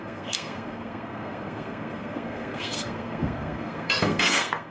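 Steel ball-bearing drawer slide being slid apart, its bearings rolling with a steady rasping along the rail. There is a click about half a second in and a louder metallic clatter about four seconds in.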